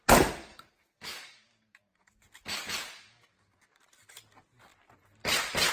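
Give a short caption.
Semi-automatic 12-gauge Beretta 1301 Comp Pro shotgun firing about two dozen shots, each a sharp report with a short echo. The shots come in quick strings of two to five, broken by pauses.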